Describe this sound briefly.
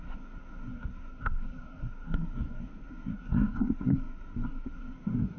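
Soft, irregular low knocks and taps.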